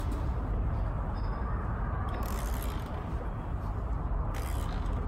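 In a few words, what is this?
ratchet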